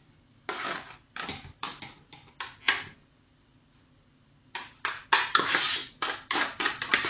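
Spoon scraping and knocking against a plastic steamer as steamed cauliflower florets are pushed out into a dish, in quick strokes: a short run about half a second in, then a denser, louder run from about four and a half seconds in.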